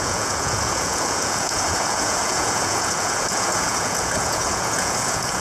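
Strong cold-front wind blowing dust and sand, a steady rushing noise with a couple of sharp ticks. The gusts are estimated at over 60 km/h.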